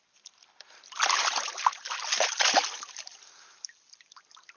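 Water splashing at the surface beside a kayak as a hooked trevally thrashes on the line, loudest for about two seconds starting around a second in.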